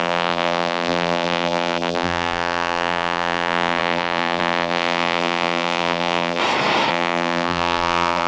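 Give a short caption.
Handheld gas torch burning with a steady rushing hiss as its flame scorches the edges of a carved wooden sign.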